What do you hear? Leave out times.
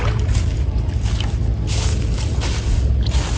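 Liquid trickling and splashing as it is poured from a bucket through a funnel strainer into a spray drone's tank.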